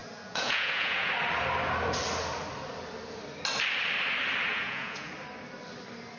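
Nine-ball break shot: the cue ball cracks into the rack about half a second in, then the pool balls roll and clack together, with two more sharp knocks a second and a half apart.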